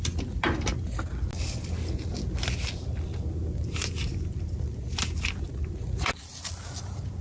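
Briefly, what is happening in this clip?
Scattered clicks and metal knocks of hand tools and a lever-action grease gun at a truck's front suspension, over a steady low rumble.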